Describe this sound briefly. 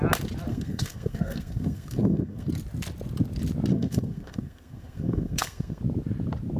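Swords striking shields and blades during armoured sword-and-shield sparring: many sharp, irregular cracks, some in quick pairs, over a low rumble.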